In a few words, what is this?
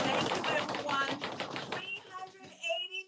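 drum roll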